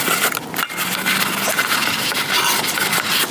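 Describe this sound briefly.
Soapy wash sponge scrubbing a wet, foamed alloy wheel: a steady wet rubbing hiss with scattered light clicks and crackle.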